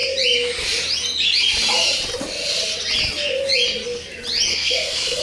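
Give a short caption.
Many caged pet birds chirping and twittering at once, a dense chorus of short high calls.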